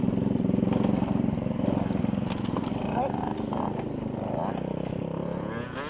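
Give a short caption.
Honda Monkey-style minibike's single-cylinder engine running while being ridden, its pitch wavering up and down with the throttle.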